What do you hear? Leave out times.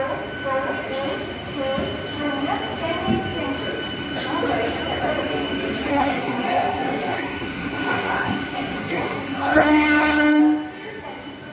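A passenger train rolling slowly past a platform, with crowd chatter.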